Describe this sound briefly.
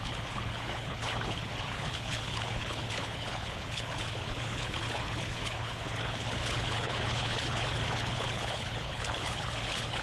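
Open-water lake sound.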